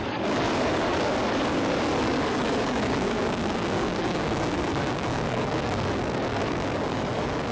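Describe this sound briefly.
Pukguksong-2 solid-fuel ballistic missile launching: the rocket motor's roar starts abruptly and runs loud and full.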